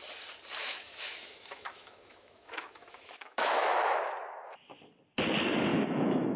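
9mm pistol fired twice: a sharp report about three seconds in and another about two seconds later, the second ringing out with a long fading echo.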